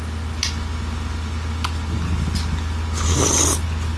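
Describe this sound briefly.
Close-up mouth and spoon sounds of someone eating a creamy fruit salad.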